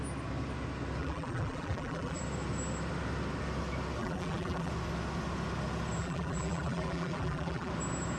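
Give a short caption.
Bulldozer's diesel engine running steadily under way.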